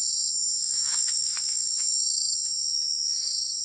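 A steady, high-pitched chorus of crickets and other night insects.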